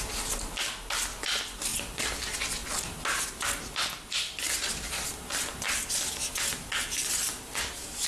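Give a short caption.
Tarot deck shuffled by hand.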